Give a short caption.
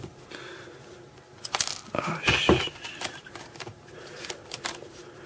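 Irregular rustling and small clicks from fingers and pliers working a wire and a small metal pin into a connector close to the microphone.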